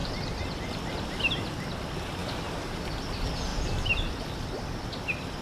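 Outdoor ambience: a steady low background hiss with a few short, high bird chirps, about three times.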